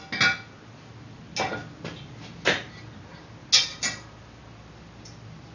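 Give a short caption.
Cast-iron skillet knocking and clinking against a wall hook as it is hung up by its handle: a scattered series of sharp knocks.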